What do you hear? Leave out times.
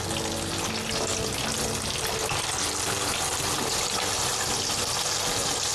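Marinated, starch-coated chicken pieces deep-frying in hot oil in a wok, a dense sizzle full of fine crackles as more pieces are added.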